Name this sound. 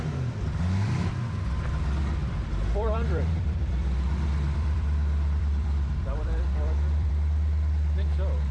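car engine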